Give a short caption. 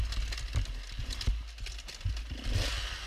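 Super Mini motocross bikes racing: engines revving up and down.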